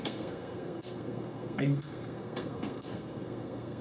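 Relay board driven by an Arduino clicking as its relays switch on and off together, a sharp click about once a second.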